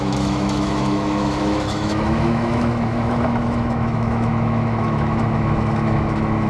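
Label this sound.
off-road vehicle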